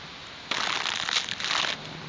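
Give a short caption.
Crinkling and tearing of a plastic instant-ramen packet.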